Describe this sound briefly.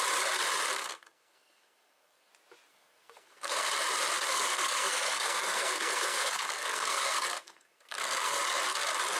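Hand-cranked drum carder turning, its toothed carding drums whirring and rasping as wool fibre is fed through.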